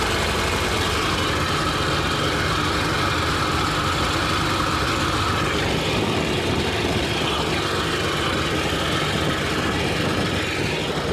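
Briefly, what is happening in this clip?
Sea-Doo GTX DI's Rotax 951 direct-injection two-stroke twin running steadily, heard close up with the engine compartment open. It is being run to trace a water leak, which turns out to be at the exhaust.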